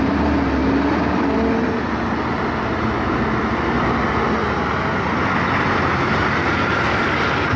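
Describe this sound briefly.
Diesel engines of semi-trucks and wheeled material handlers running, with a truck driving up close and past.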